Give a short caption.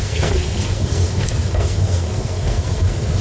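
Steady low rumble of tyre and road noise heard inside the cabin of a Chevrolet Volt rolling slowly, with a few brief hisses.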